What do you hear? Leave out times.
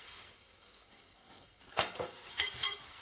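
Hands in thin plastic gloves kneading raw minced-beef mixture in a glass bowl.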